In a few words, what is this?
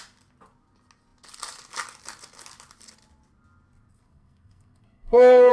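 card pack wrapper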